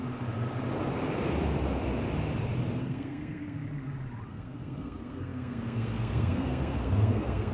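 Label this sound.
whale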